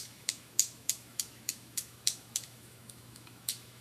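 One hand snapping its fingers in a steady run of sharp snaps, about three a second, as applause, with one last snap after a short pause near the end.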